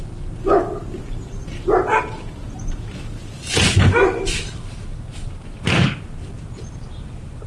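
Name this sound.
garbage bin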